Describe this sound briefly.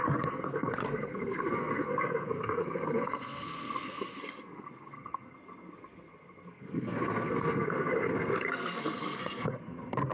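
Scuba diver breathing through a regulator underwater.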